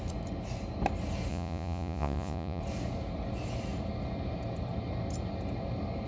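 Steady low hum of background noise, with two faint short clicks from hands working at the sewing machine's needle while threading it.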